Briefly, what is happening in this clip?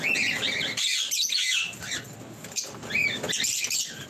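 Lovebirds, white and masked, flapping their wings as they fly on and off a perch, with many short, high chirping calls scattered throughout.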